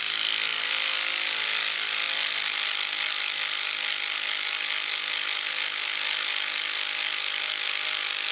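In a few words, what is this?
power ratchet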